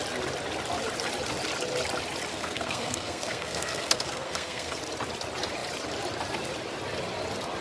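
Teochew meat puffs deep-frying in a wok of hot oil: a steady sizzle, with a few light clicks.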